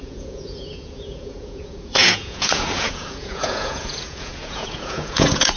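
Diana 240 spring-piston air rifle firing once: a sharp crack about one and a half seconds in, followed by a smaller knock about half a second later. Near the end the barrel is broken open and cocked, giving a quick series of metallic clicks.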